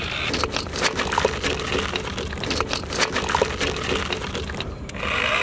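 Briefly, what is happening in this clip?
Crushed cashew nuts sliding off a steel bowl and pattering into a large pot of milkshake, many small rattling clicks.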